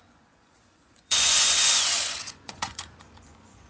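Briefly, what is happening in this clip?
Socket ratchet clicking and metal tools clinking while the bolts of a front brake caliper are undone.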